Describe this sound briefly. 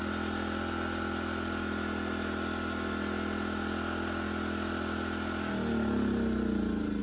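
Small four-stroke engine of an A-iPower SUA2000 inverter generator running steadily. It has been repaired by cleaning its clogged carburettor main jet and is now running without load.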